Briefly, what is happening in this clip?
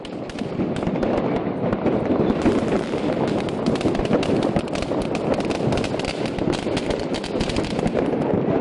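New Year's Eve fireworks and firecrackers going off all around in dense succession.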